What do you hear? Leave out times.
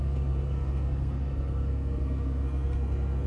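Semi truck's diesel engine and drivetrain running steadily on the road, heard from inside the cab: a loud, even low rumble with a faint constant whine above it.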